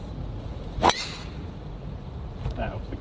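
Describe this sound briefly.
A driver striking a golf ball off the tee.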